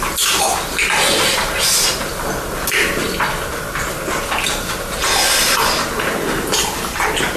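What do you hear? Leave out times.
Eating sounds at a table: irregular light clinks and taps of ceramic bowls and plates, with occasional slurps of soup sipped from a bowl.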